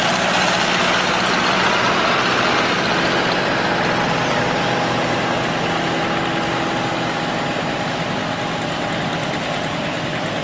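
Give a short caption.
Tractor engines running at low speed as several tractors drive slowly past one after another, making a steady engine sound.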